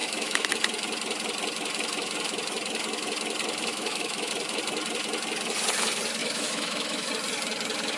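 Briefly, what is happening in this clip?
Car engine idling steadily, with a fine rapid ticking in its note.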